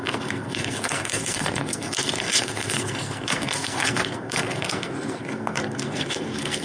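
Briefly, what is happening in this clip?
Clear plastic photocard binder sleeves crinkling as pages are turned and handled, in irregular soft rustles and clicks, with a faint steady low hum underneath.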